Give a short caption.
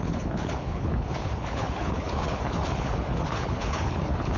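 Wind buffeting the microphone held out of the window of a moving passenger train, over the steady running rumble of the coaches on the track.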